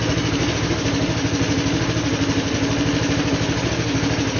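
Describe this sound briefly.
Honda Helix CN250 scooter's 250cc liquid-cooled single-cylinder engine idling steadily while it warms up. It is running on fuel the owner suspects is bad gas.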